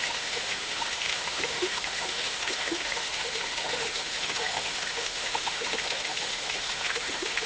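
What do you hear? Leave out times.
Small creek trickling and splashing as a thin stream of water falls over a short ledge into a pool, a steady, even babble.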